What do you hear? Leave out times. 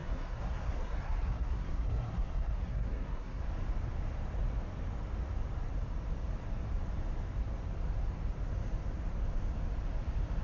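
Car driving along a city street: steady low rumble of engine and tyre noise from the moving car.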